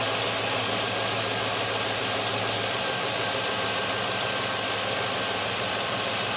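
2004 Chevy Tahoe's 5.3 L flex-fuel V8 idling steadily.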